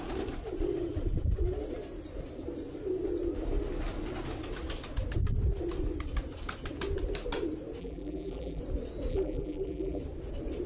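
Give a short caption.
Several domestic pigeons cooing continuously, their low warbling calls overlapping one after another.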